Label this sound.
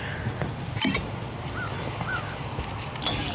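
dripping water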